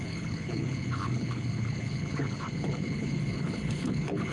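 Frogs croaking and insects trilling in a steady night chorus, with a few sharp knocks near the end.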